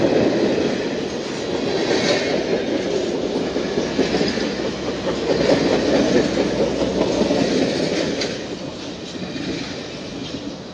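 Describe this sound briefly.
Heavyweight passenger coaches rolling past on jointed track: a continuous rumble of steel wheels on rail with clickety-clack, swelling and easing several times as the cars go by, with a few sharp clicks.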